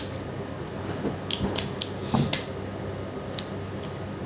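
Kitchen shears snipping through the shell of a boiled slipper lobster: about five short, sharp snips at irregular intervals.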